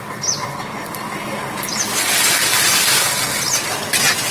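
Dry leaves rustling and crackling as they are handled and pushed into a clay stove for kindling, swelling about two seconds in, with sharp crackles near the end. A few short bird chirps.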